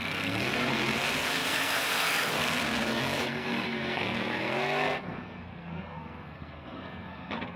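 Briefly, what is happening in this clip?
Drag-racing pickup truck engines revving hard at the starting line and launching, their pitch rising and falling over and over, in several short clips that switch abruptly.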